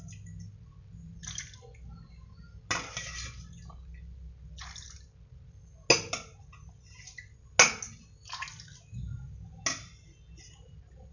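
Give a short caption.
Chicken simmering in broth in a steel pot, with about seven sharp metal clinks against the pot and several short watery bursts of bubbling, over a low steady rumble.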